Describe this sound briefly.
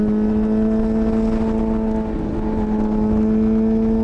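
Suzuki GSX-R1000's inline-four engine running under way at a steady throttle.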